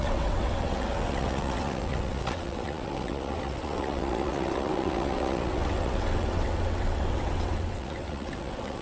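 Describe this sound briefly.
Semi truck's diesel engine, heard from inside the cab. A steady high warning beep sounds.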